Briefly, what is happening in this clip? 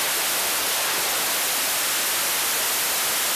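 Loud, steady hiss of static, even and unbroken, strongest in the high end.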